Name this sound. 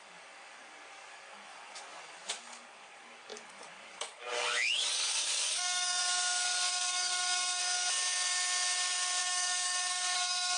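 router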